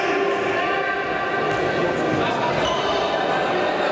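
A futsal ball being kicked and bouncing on a sports hall floor during play, set in a steady din that echoes around the large hall.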